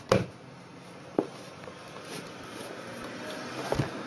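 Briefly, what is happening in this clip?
Socked feet slipping in and out of black canvas plimsolls: soft rustling of sock fabric against the canvas, with several dull knocks as the rubber-soled shoes tap and shift.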